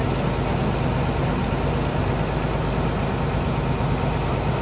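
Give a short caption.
Crane's engine running at a steady speed: a low, even hum with a faint steady whine above it.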